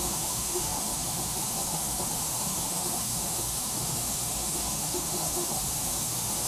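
Transmission test stand (dyno) running steadily while pressure-testing a boat transmission's valve body: an even hiss with a few steady hums from its drive motor and hydraulic pumping, unchanging throughout.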